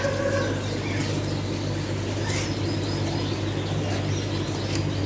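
A few faint bird chirps over a steady low hum.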